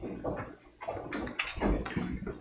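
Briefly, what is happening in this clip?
Irregular footsteps, shuffling and knocks as a group of choir members leave the choir loft.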